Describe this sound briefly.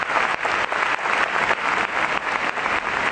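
The orchestra's final chord dying away in the hall's reverberation.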